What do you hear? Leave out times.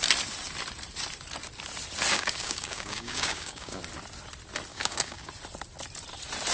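White woven plastic sack rustling and crinkling as it is gripped, opened and handled, in irregular crackles with louder ones now and then.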